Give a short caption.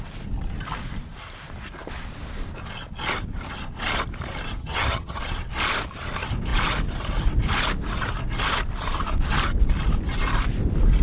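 Ice auger cutting into thick ice: a steady rasping scrape.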